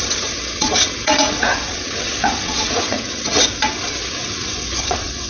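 Metal spoon stirring sautéed carrots, beans and peas in a metal pressure cooker pot, with a steady sizzle from the hot oil and several sharp clinks and scrapes of the spoon against the pot, the loudest a pair about a second in.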